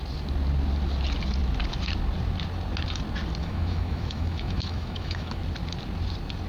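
A sheet of paper being folded and creased by hand on a tabletop: faint scattered crinkles and small clicks, with one sharper click just before five seconds in, over a low steady rumble.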